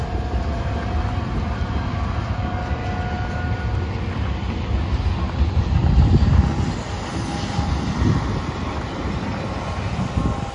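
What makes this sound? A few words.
train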